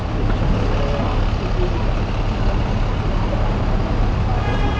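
City street traffic: a steady rumble of passing vehicles, with a short pitched tone sounding near the end.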